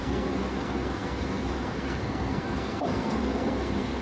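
Steady low drone of a crane engine running, with one sharp metallic clank about three seconds in from a tool striking the steel bridge girder.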